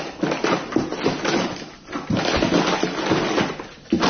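Plastic food packets crinkling and rustling with light knocks as instant-noodle packs and cups are handled and lifted out of a box, pausing briefly about two seconds and again about four seconds in.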